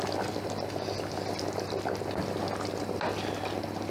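Sambal buncis (green beans and chicken in chili sauce) bubbling and spitting softly in a stainless steel pot as it cooks down until dry, with a wooden spoon stirring through it and knocking the pot twice, about two and a half and three seconds in.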